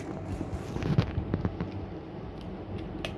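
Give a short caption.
Cats eating dry kibble from a plastic storage box: irregular crunches and clicks of chewing and of kibble shifting.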